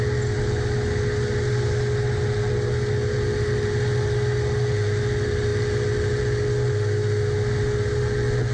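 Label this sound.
paramotor engine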